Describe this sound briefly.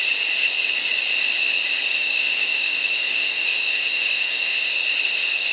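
Night chorus of katydids: a dense, high-pitched trilling that holds steady without a break, a strong even tone underneath with a faster pulsing layer above it.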